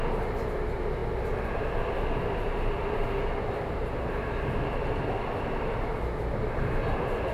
Crossing the line noise sound great, from Zhongxiao Xinsheng Station to Guting Station, Sony PCM D50 + Soundman OKM II